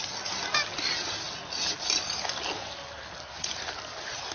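A metal spatula stirring squash pieces in simmering curry in a large pan, clinking sharply against the pan three times, over a steady sizzling hiss.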